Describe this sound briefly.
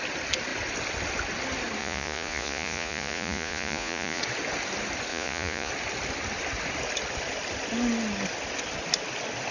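Shallow river rushing steadily over rocks and stones.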